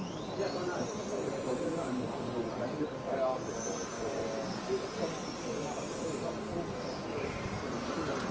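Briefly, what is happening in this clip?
Electric 1/10 scale touring cars with 17.5-turn brushless motors racing around the track: a high motor whine that repeatedly rises and falls as the cars accelerate and brake through the corners. People talk in the background.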